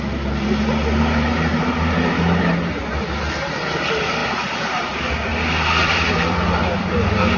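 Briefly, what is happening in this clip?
Diesel engines of racing trucks running on the circuit, a continuous drone whose pitch slowly rises and falls as the trucks accelerate and lift, with more than one truck at once.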